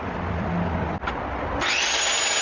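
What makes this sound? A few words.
circular saw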